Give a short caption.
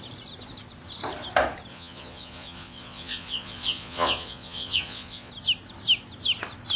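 A box of baby chicks peeping.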